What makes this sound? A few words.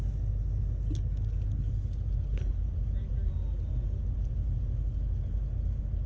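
engine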